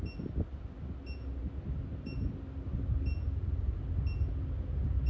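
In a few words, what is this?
boat engine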